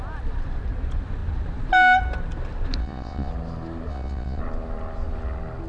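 A single short horn blast, one clear tone lasting about a quarter of a second, about two seconds in. Under it is a steady rumble of wind on the microphone.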